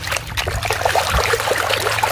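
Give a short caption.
A hand scrubbing a plastic toy mask in a basin of muddy, foamy water.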